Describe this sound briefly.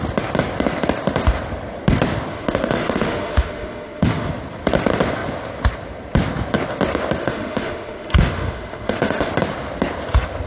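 Aerial firework shells bursting.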